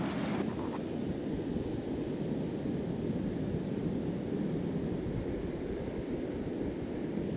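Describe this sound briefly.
Ocean surf washing up onto a sandy beach.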